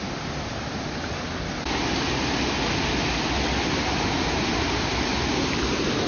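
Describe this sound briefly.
Steady rush of water from a monsoon waterfall.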